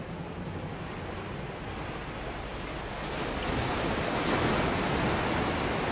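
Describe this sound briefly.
Ocean surf breaking on a rocky shore.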